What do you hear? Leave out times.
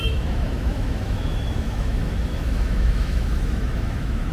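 Busy city road traffic.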